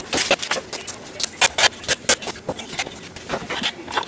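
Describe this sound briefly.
Bass effects pedals being handled and set down on a pedalboard: scattered sharp clacks and knocks at irregular intervals.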